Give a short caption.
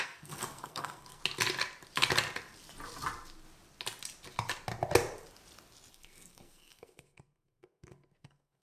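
Hardened caramel cracking and snapping as caramelized hazelnut brittle is broken apart by hand, with the coated nuts clicking against each other.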